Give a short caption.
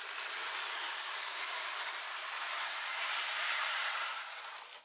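Dry small pasta shells pouring from a cardboard box into a ceramic baking dish.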